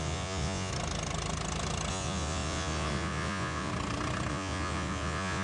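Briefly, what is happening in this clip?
Small grey vintage Ferguson tractor's engine running steadily as it pulls a plough through the soil.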